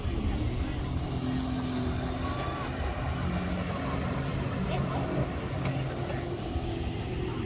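Jet ski engine running out on the water, its pitch shifting up and down as it speeds across, with people's voices in the background.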